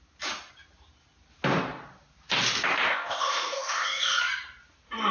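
A glass bottle set down on a wooden shelf with one sharp, loud thunk about one and a half seconds in. It is followed by about two seconds of rough, irregular noise.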